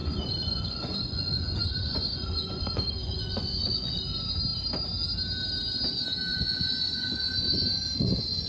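MBTA commuter rail passenger coaches rolling past close by, their wheels squealing in a high, steady whine, with irregular clicks of the wheels over the rail joints.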